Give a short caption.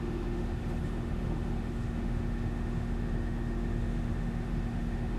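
Steady machine hum with a constant low two-note drone over an even hiss, unchanging throughout.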